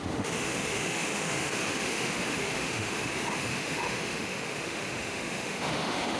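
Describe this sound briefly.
Storm surf breaking on a rocky, log-strewn shore, a loud continuous roar with wind buffeting the microphone.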